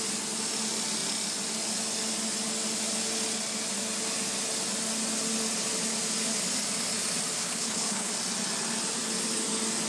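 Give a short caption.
Mobile sandblasting rig running: a loud, steady hiss of the blast over the hum of its compressor engine.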